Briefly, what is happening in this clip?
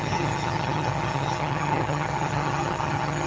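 Motorcycle engine running steadily while riding along, with road and wind noise.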